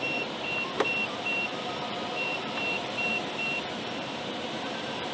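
Steady rush of airflow inside a glider cockpit, with an audio variometer giving short, evenly spaced high beeps, about two and a half a second, in two runs with a brief break, the beeping that signals the glider is climbing in lift. A single sharp click about a second in.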